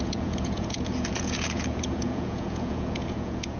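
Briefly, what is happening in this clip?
Small metallic clicks and clinks of cartridges being pressed into a stainless pistol magazine, over a steady low hum.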